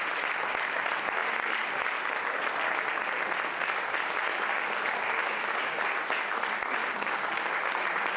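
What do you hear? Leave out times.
Audience applause: many people clapping, steady and dense, without a break.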